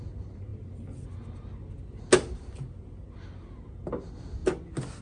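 Wooden chess pieces set down on a wooden board and a chess clock's buttons pressed during a fast game. One sharp knock about two and a half seconds in, then a few lighter knocks and clicks near the end.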